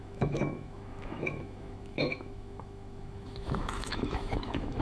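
A metal fork clinks and scrapes a few times on a plate as a forkful of pasta salad is picked up. Near the end, soft chewing as the salad is eaten.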